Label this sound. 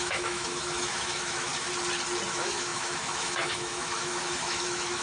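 rushing noise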